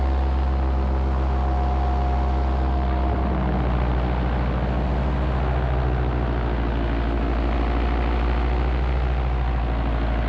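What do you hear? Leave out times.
Paramotor engine and propeller running steadily in flight. The engine note shifts slightly in pitch a few times.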